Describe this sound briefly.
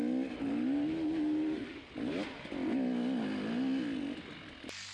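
Enduro motorcycle engine revving hard off-road, over and over.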